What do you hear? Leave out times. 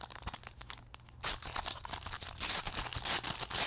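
Foil trading-card pack being torn open and crinkled by hand.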